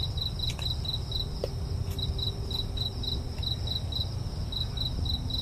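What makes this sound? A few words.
cricket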